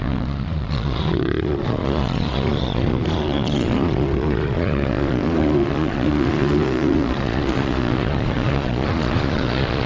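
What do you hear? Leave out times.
Motocross dirt bike engine revving hard and easing off again and again, its pitch rising and falling as the rider races over the track.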